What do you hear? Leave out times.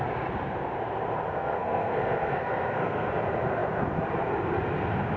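Harrier jump jet's Pegasus vectored-thrust turbofan running at high power as the jet hovers with gear down: a steady, loud noise whose tone slowly shifts and sweeps as the jet turns.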